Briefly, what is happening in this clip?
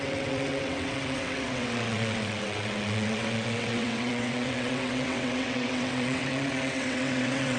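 Diesel engine of a modified John Deere garden pulling tractor under full load pulling a weight-transfer sled.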